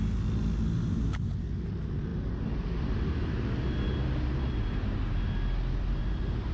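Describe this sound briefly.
Steady low rumble of wind buffeting an action-camera microphone while riding a bicycle, mixed with passing scooter and car traffic close by.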